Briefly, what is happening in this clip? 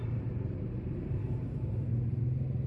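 Road traffic: a motor vehicle engine running steadily.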